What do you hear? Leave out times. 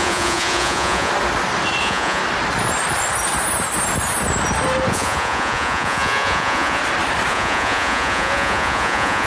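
Steady city road traffic from a busy multi-lane road: cars and buses passing continuously, with no single event standing out.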